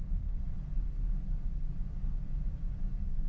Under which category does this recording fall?
Soundscapes > Other